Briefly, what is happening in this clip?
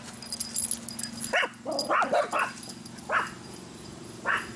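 Dog barking loudly in short, irregular single barks and quick runs of two or three, about fifteen in all.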